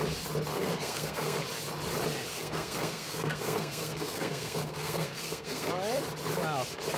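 Plastic pouch of two-part Sika PostFix post-setting foam rubbed hard back and forth against the vinyl siding at the corner of a house, in fast repeated scraping strokes, with a few squeaks near the end. This is the vigorous rubbing that mixes the two components after the pouch's inner seam has been burst.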